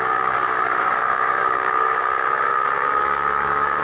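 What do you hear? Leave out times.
Powered paraglider's paramotor engine running steadily, its pitch wavering slightly at times.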